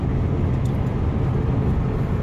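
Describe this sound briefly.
Steady low rumble of tyre and engine noise heard from inside a car's cabin while driving on a highway.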